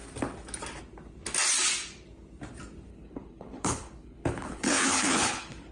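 Packing tape pulled off a handheld tape dispenser twice, each pull a noisy rasp lasting under a second, with a sharp click about three and a half seconds in.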